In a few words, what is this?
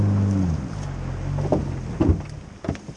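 outboard motor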